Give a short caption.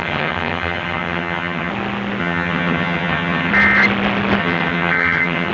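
AM radio reception: steady static hiss with a low hum.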